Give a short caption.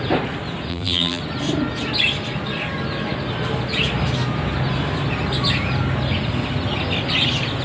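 Caged birds chirping and calling: many short, high chirps scattered throughout, over a steady low background rumble.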